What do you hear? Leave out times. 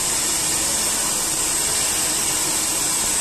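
Twin opposed face-milling heads of a GooDa TH-460NC duplex milling machine cutting both sides of a steel block at once: a steady, high-pitched hiss of the cut over a low machine hum.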